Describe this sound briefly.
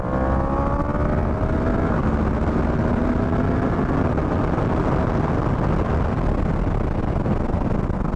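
Yamaha R1's crossplane inline-four with an aftermarket exhaust pulling hard.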